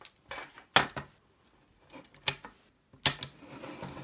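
Sharp clicks and knocks of a Commodore Datasette's plastic key block and metal tape-deck chassis being handled and fitted together. There are three loud clacks, about a second, two and a half seconds and just over three seconds in, with scraping handling noise near the end.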